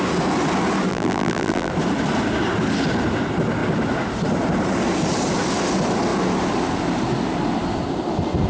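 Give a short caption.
Keihan 8000 series limited express train passing through a station at speed, wheels running over the points and rail joints.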